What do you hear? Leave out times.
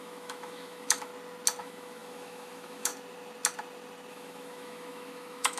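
Rizum Z15 mechanical keyboard with clicky optical blue switches.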